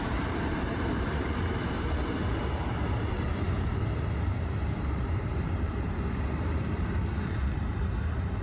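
Propeller aircraft engines running, a loud steady rumble that does not let up.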